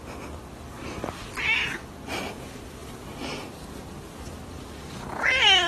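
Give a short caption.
Domestic cat meowing.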